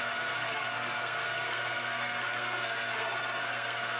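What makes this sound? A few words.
milling machine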